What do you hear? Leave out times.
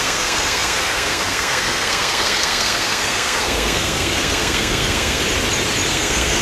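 Waterfall pouring into a pool: a steady rush of falling water.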